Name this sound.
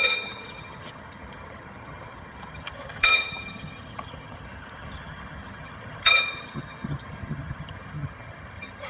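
crossing bell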